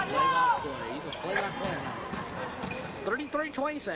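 Spectators' voices and shouts in a gym, with a basketball bounced on the hardwood floor a few times near the end as the free-throw shooter dribbles before his shot.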